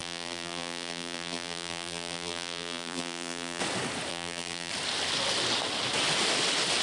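Steady noise of sea waves and wind, growing a little louder near the end, with a couple of faint ticks.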